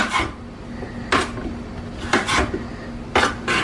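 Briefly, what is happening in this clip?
A chef's knife chopping a green squash into chunks on a cutting board.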